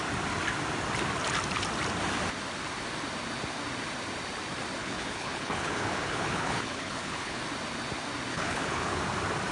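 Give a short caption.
Shallow stream running steadily over rocks.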